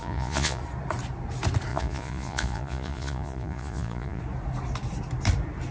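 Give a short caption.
Fingers handling a phone mounted in a Feiyu Vlog Pocket 2 gimbal, adjusting its clamp and arm to balance it: light plastic clicks and rubbing.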